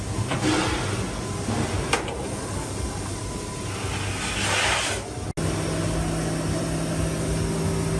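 Hydraulic CNC press brake running: a steady machine hum with swells of hiss as the ram moves to bend the sheet. The sound breaks off for an instant about five and a half seconds in, and a steadier hum carries on after.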